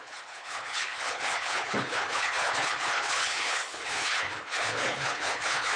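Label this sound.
sanding block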